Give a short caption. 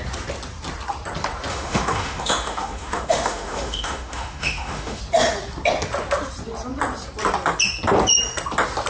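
Table tennis rally: the ball clicking sharply off the paddles and the table in quick succession.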